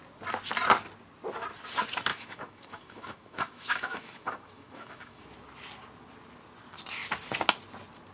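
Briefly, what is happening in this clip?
Handling noise from a plastic DVD case and its paper inserts: irregular rustling of leaflets and small clicks and knocks as the case and papers are moved.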